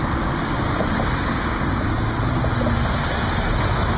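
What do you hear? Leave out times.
Steady rumble of vehicle engines and traffic under an even rushing noise.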